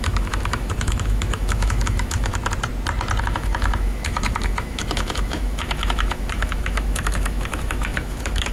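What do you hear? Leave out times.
Two-handed typing on a custom DZ60 60% mechanical keyboard with a polycarbonate plate and case, lubed Hako Royal True switches and HKGaming Chalk keycaps.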